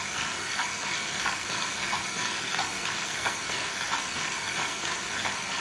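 ProMinent Sigma motor-driven diaphragm dosing pump running in automatic mode at a stroke rate of 90 per minute: a faint regular stroke about every two-thirds of a second over a steady hiss.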